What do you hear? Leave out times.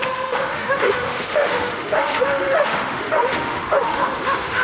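Dogs barking and baying over and over in short, bending calls, over the crunch of running footsteps through dry leaves.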